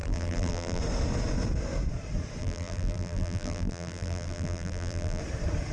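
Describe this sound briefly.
KTM Duke motorcycle on the move on a wet road: wind rushing over the microphone on top of the engine running.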